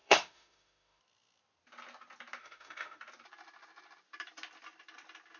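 A small aluminium reduction gearbox knocks down onto the workbench once, sharply. Then a screwdriver turns out the gearbox's cover screws with a rapid clicking rattle, in two spells with a short break between them.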